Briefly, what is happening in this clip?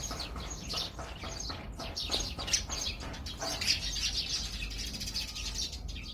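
Small songbirds chirping: many short, high calls overlapping in a continuous chatter, over a low steady rumble.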